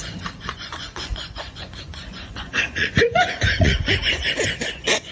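A person laughing in quick breathy bursts, louder from about halfway through.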